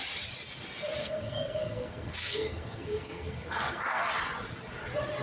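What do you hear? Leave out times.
Aerosol spray paint can spraying.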